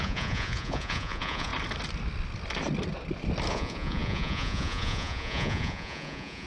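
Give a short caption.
Mountain bike rolling fast over rough asphalt and brick paving: steady tyre noise with the frame and chain rattling.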